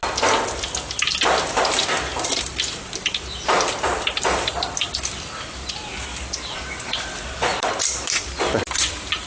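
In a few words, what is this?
rooster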